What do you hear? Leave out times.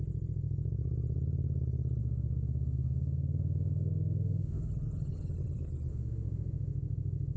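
Yamaha MT-07 (FZ-07) 689 cc 270° parallel-twin engine and exhaust at low speed in a low gear, with small rises and falls in revs as the throttle is worked.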